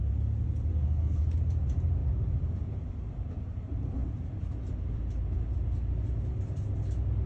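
Daewoo city bus driving, heard from inside the cabin: a steady, loud low engine and road rumble with faint clicks.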